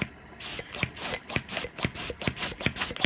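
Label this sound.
balloon pump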